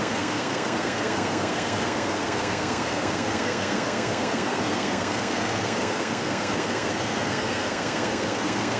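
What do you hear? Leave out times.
Waterfall cascade rushing steadily: a dense, even, unbroken water noise spread from low to high pitches, with no change in level.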